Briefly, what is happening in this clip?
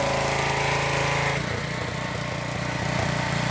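Gas engine of a pressure washer running steadily, with the hiss of the high-pressure water jet striking concrete.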